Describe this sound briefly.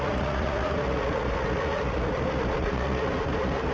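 Eachine Wizard X220 quadcopter's brushless motors and propellers running in flight, heard close up from a camera on the drone: a steady whine of two tones that shift slightly in pitch as the throttle changes, over a rumble of wind and prop wash.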